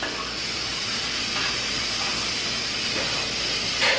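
Kitchen tap running steadily into a cooking pot, filling it with water.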